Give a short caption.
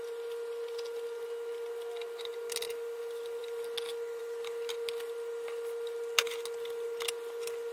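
Hand tools being loaded into the pockets of a fabric tool belt pouch: scattered clicks, knocks and rustling as metal and plastic tools go in. A steady hum runs underneath.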